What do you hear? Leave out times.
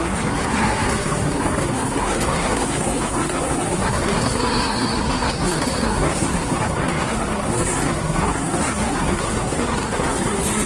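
Passenger train running at speed: a loud, steady rush of noise with wind buffeting the microphone.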